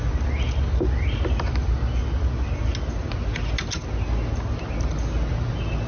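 Two sharp metallic clicks close together about four seconds in, with a fainter click about a second in, as the RV door lock's latch and face plate are worked into the door edge by hand. Faint bird chirps sound over a low steady background hum.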